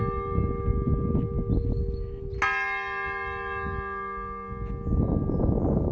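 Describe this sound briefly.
Church bell hung in a freestanding wooden bell frame, tolling slowly.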